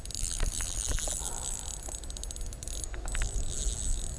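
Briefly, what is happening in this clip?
Spinning reel on a light trout rod being wound in spurts, whirring and clicking, while a hooked fish is played. Wind rumbles on the microphone underneath.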